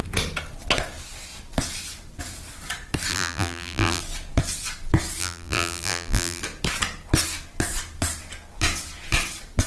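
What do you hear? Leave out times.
A plastic scraper cuts into a packed block of pink kinetic sand, making a run of small crisp crunches and clicks.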